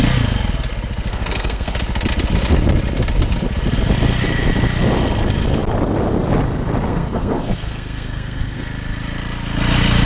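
Dirt bike engine revving up and down as the bike is ridden over rough ground, heard from a helmet camera. The engine eases off about eight seconds in, then revs up again near the end.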